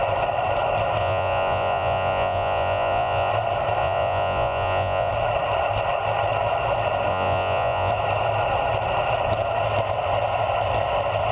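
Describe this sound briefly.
Steady rush of wind over a bike-mounted camera, mixed with tyre noise on asphalt, as a bicycle coasts fast downhill.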